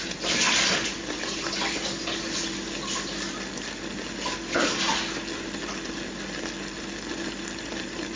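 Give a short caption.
Scattered clinks, knocks and pops of kitchen activity over a steady low hum, around a pot of thick barbecue sauce bubbling on a gas hob.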